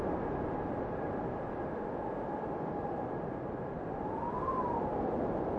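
Blizzard wind blowing steadily, a dense rushing noise with a faint whistling tone that rises and falls about four seconds in.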